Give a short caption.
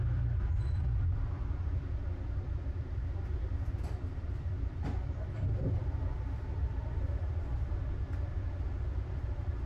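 Cabin noise of a Yongin EverLine driverless light-rail car (Bombardier ART 200) drawing to a stop at a station.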